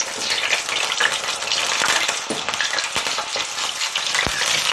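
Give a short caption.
Lokma dough balls frying in hot oil, sizzling with many small crackles.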